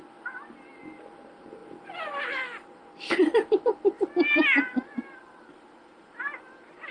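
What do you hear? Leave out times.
Cats wrestling in play, meowing and yowling in about seven short calls whose pitch rises and falls.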